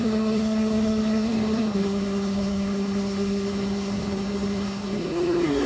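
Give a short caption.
Honda CB400 Super Bol d'Or's 400 cc inline-four engine running at steady high-rpm cruise, around 8,000 to 10,000 rpm.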